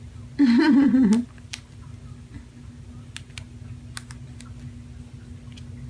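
A short voiced sound about half a second in, pitched like a woman's voice but not recognised as words. It is followed by a handful of faint, scattered clicks over a low steady hum.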